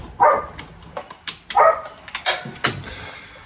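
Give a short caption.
A dog barking, several short barks spread out.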